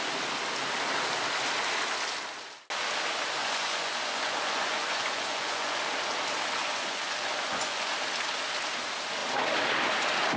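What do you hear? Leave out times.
Heavy thunderstorm rain falling on paving and grass, with thunder rumbling.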